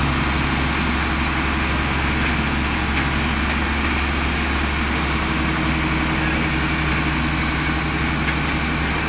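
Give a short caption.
Heavy diesel engine idling steadily, the low hum of the lowbed truck hauling the excavator.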